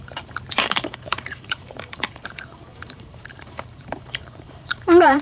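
Small clear plastic candy cups being handled and squeezed close to the microphone: scattered light clicks and crackles, with one sharper, louder click about half a second in.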